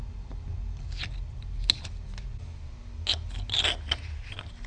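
A 3D-printed plastic checker part scraping and clicking as it is slid and pressed onto a 3D printer's hot end, a few short scrapes and sharp clicks with a longer scrape near the end, over a steady low hum.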